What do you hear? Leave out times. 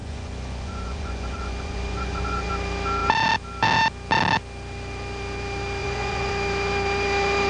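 Fighter cockpit intercom audio from an F-16's HUD tape recorder.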